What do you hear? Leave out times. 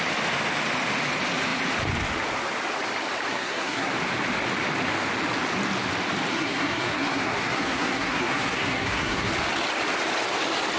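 Small mountain stream running over rock ledges in little cascades: a steady rush of water.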